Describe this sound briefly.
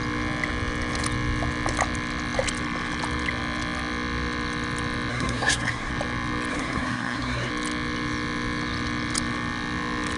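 Small battery-powered aerator pump on a minnow bait bucket buzzing steadily, with a few faint clicks over it.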